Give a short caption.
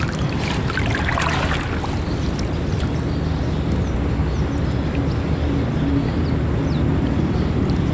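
Water splashing and trickling off a gill net as it is hauled hand over hand over the side of a boat, with scattered small knocks.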